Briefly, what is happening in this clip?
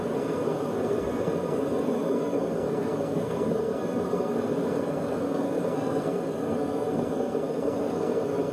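Propane furnace burner running with a loud, steady rush of flame, its air valve open for a hotter fire.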